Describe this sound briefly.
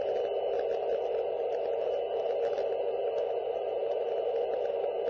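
Steady static hiss from an amateur radio transceiver's speaker with the squelch open and no station coming through: receiver noise while tuned and waiting for the ISS signal.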